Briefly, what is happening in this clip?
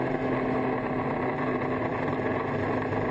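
1979 Kawasaki Invader 440 snowmobile's two-stroke engine running under way on the trail.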